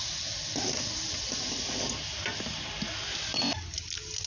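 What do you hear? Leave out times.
Hot oil sizzling steadily in a steel karahi as fried potato cubes are lifted out with a slotted spoon, with a few light taps of the spoon.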